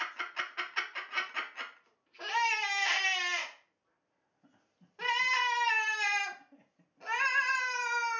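Cockatoo calling loudly: a rapid string of short squawks, then three long drawn-out cries, each sliding slightly down in pitch.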